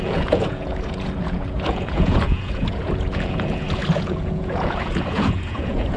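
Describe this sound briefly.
Water slapping and splashing against a small boat's hull, with wind on the microphone and scattered knocks. Under it runs a steady multi-tone hum from an electric trolling motor holding the boat over the fish.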